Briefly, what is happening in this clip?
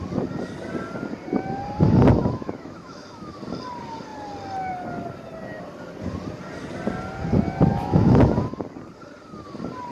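Emergency vehicle siren wailing.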